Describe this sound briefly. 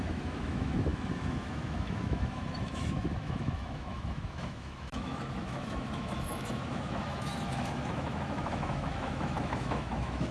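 Bulldozer's diesel engine running steadily.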